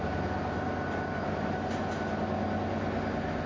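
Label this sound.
diesel locomotive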